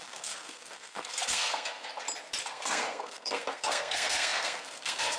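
Steel transport chain clattering and rattling as it is pulled by hand through the eye of a steel coil, the links knocking against each other and the metal edge protectors. It comes in a string of rapid bursts, one after another.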